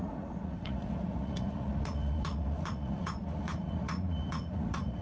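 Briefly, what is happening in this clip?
Light metallic clinks of forged steel scissor halves being handled on an anvil.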